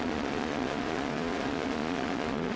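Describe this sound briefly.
Traxxas Slash 2WD RC truck's electric motor and gear drivetrain running at a fairly steady speed, heard through its onboard camera as a loud, constant whine over a rushing noise from driving over grass.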